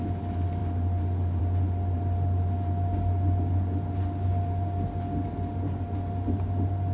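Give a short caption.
Interior running noise of an ICE 3 high-speed train moving slowly: a steady low hum with a constant whine above it, and a few sharp clicks.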